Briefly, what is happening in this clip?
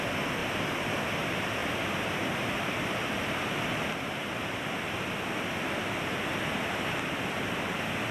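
Mountain river rushing and splashing over boulders in white-water cascades, a loud steady roar that shifts in tone a few times.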